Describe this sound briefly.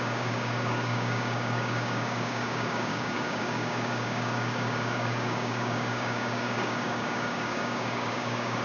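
Room tone: a steady background hiss with a low, unchanging hum and nothing else happening.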